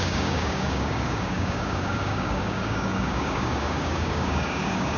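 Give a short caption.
City street traffic.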